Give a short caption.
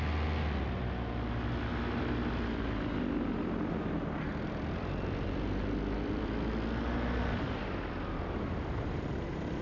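Paramotor engine and propeller running at close range, its pitch falling and rising with throttle changes.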